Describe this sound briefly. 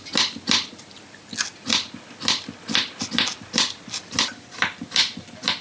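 Kitchen knife cutting vegetables on a wooden cutting board.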